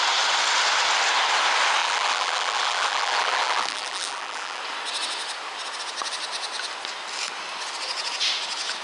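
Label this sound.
ambient noise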